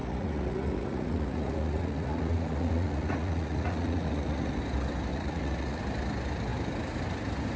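City street traffic: vehicle engines running with a steady low rumble that swells a little around the middle.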